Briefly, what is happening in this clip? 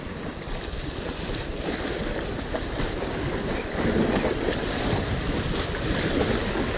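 Small waves washing and splashing against jetty rocks, with wind buffeting the microphone.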